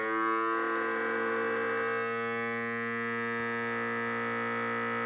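Power trim and tilt unit of a 1978 Johnson 115 HP outboard running, its electric motor and hydraulic pump giving a steady whine as it tilts the motor up. The pitch rises briefly as it starts, then holds steady.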